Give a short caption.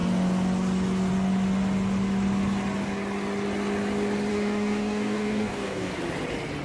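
Car engine pulling hard under full throttle, heard from inside a car's cabin during a roll race.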